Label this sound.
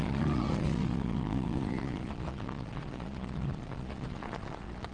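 rain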